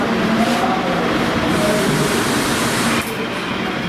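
Indistinct chatter of several overlapping voices over a steady noisy background, with no one voice standing out.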